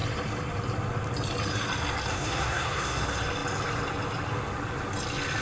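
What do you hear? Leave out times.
Jalebi batter sizzling and bubbling as it is piped into hot ghee in a kadhai.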